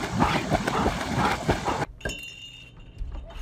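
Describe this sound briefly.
Dogs splashing in pond water.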